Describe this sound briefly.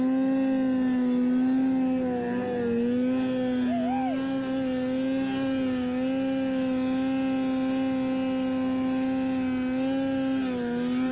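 Snowmobile engine running at high, steady revs under load as the sled climbs a snow slope.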